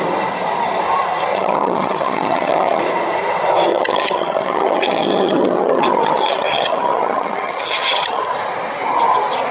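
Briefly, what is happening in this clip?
A migrating flock of common cranes calling overhead, faint calls over a steady background noise.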